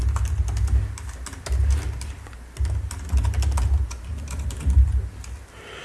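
Computer keyboard typing: an irregular run of key clicks with short pauses between bursts.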